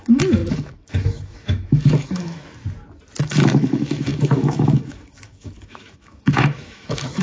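Eating sounds from a granola bar: chewing, small crunches and wrapper crinkling in uneven clicks. A short low vocal sound comes in the middle, and a sharp click near the end.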